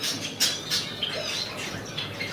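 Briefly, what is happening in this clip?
Caged Java sparrows and other small finches chirping, with many short, quick, high calls overlapping.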